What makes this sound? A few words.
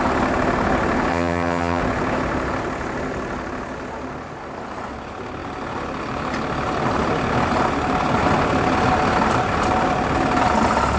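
bus engine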